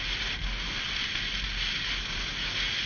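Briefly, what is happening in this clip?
Steady wind rush over the microphone with a low rumble underneath, the sound of riding on a moving motorcycle.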